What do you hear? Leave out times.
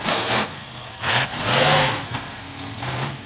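Monster truck engine revving hard, its pitch rising and falling again and again, with a few short dips where the throttle comes off.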